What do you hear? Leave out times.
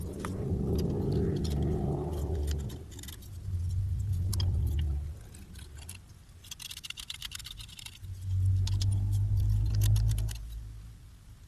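Small metal clicks and clinks of a mortise door lock's body, latch and springs being handled and worked by hand.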